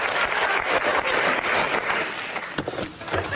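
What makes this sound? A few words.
audience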